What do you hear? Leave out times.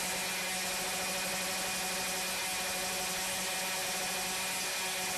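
Electric random orbit sander switched on.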